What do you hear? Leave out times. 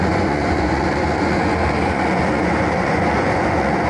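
Large centrifugal blower of a cotton seed dryer, driven by an electric motor, running: a loud, steady drone with a constant low hum that does not change.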